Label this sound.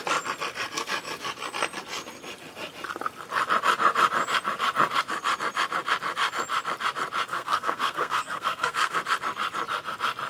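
file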